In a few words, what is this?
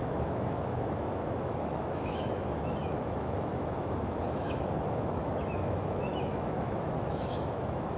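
owl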